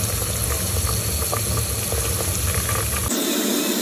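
A pot of haleem ingredients simmering and bubbling steadily in an open pressure cooker, with a few faint ticks. A low rumble under it cuts off abruptly just before the end.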